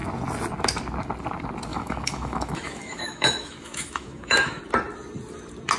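A pot of sujebi soup bubbling softly as it is stirred with a wooden spoon, then a metal ladle clinking sharply against the pot and a ceramic bowl four times as the soup is served.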